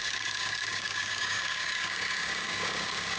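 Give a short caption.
Reciprocating saw with a Diablo carbide-strip stainless-steel blade cutting mild steel, running steadily with a high whine.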